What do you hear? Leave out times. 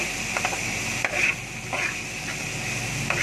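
Chopped onion, green chillies and fresh coriander sizzling in a little oil in a metal frying pan, stirred with a slotted metal spoon that scrapes and clicks against the pan.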